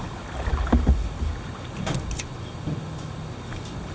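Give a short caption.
A kayak on a river, heard from a camera mounted on the boat: water swishing and splashing with the paddle strokes.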